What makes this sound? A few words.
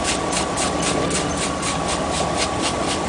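ticking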